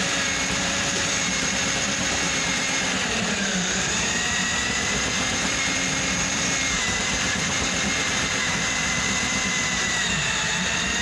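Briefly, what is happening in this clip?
Handheld electric drum drain auger running steadily, its cable spinning in a kitchen drain line plugged with grease.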